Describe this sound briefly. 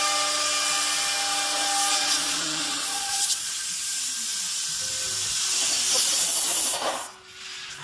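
CNC wood router spindles running and routing wood cabinet door panels: a steady high whine over cutting hiss.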